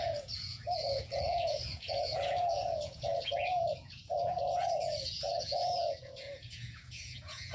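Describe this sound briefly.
Spotted doves cooing over and over in short repeated notes, with steady higher chirping of small birds behind them.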